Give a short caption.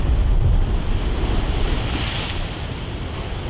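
Heavy storm surf driven by an offshore hurricane breaking against a concrete seawall, with strong wind buffeting the microphone.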